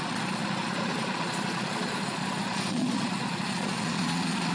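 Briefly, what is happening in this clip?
Mack garbage truck's diesel engine running steadily.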